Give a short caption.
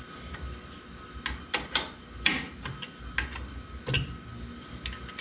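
Hand wrench loosening the 1/2-inch bolts on a Bell & Gossett circulating pump's motor mount.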